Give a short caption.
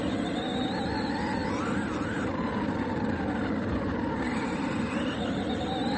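Onboard sound of an HSP radio-controlled car running across grass: the motor's whine rises and falls over and over as it speeds up and slows, over a steady rumble of tyres and chassis on the lawn.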